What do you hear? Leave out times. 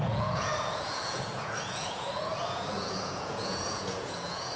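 Several 1/10-scale electric RC race cars whining as they accelerate and brake around the track, their motor pitch sweeping up and down again and again as the cars pass through corners and down the straights.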